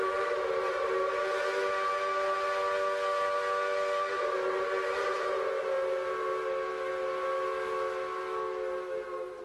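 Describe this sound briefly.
Steam locomotive whistle sounding one long, steady chord of several notes, with a hiss of steam over it.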